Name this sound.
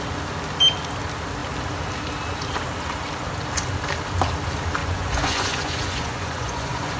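frying oil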